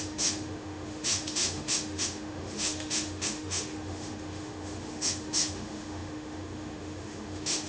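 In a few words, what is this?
spray bottle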